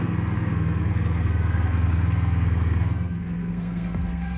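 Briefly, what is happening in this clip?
Bugatti Chiron's quad-turbo W16 engine starting.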